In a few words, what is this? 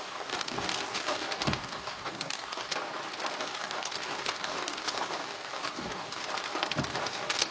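rain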